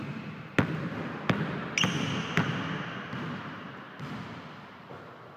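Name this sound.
basketball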